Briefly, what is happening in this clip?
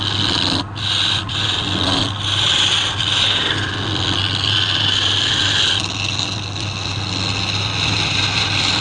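Wood lathe running with a steady hum while a hand-held turning chisel scrapes and cuts the spinning wood. The scraping swells and fades as the tool is worked along the piece, breaking off briefly a few times.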